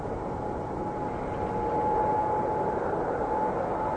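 Twin-engine widebody jet airliner on its takeoff roll, engines at high power: a steady jet roar with a steady whine riding on it, growing gradually louder.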